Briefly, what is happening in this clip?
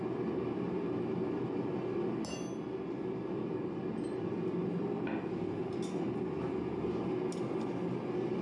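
A steady low roar runs throughout, as a forge heats the steel.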